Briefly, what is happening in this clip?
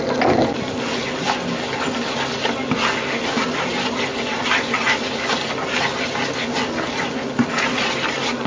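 Chilli paste frying in oil in a nonstick frying pan, sizzling while a slotted spatula scrapes and taps against the pan as it is stirred.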